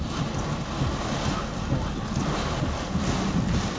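Severe thunderstorm winds gusting well over 80 mph with torrential rain, a dense, rushing noise that swells and falls with the gusts. Heavy wind rumble on the microphone.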